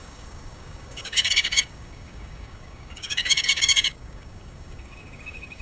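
A bird giving two harsh, buzzy calls about two seconds apart, the second one longer at about a second, followed near the end by a faint thin high whistle.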